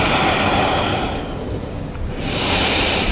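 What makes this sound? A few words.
breathing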